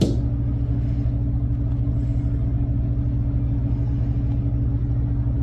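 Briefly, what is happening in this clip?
A steady low mechanical hum, like a motor running.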